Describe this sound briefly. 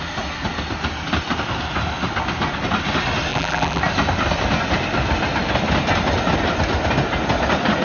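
Swanage Railway passenger train passing, its wheels clattering over the rail joints.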